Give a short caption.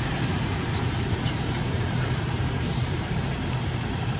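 Steady outdoor background rumble and hiss of distant road traffic, with a constant low hum.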